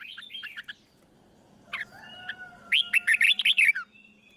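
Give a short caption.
Red-whiskered bulbul singing.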